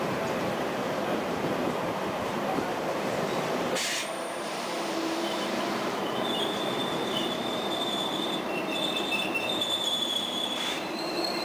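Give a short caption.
Deutsche Bahn ICE high-speed train rolling slowly along the platform, its running gear rumbling steadily.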